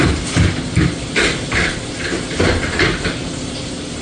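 Several irregular knocks and clunks from kitchen items being handled, the first the loudest, spaced over the first three seconds.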